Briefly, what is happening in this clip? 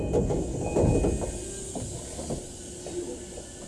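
Inside an E233-series electric train car stopping at a station.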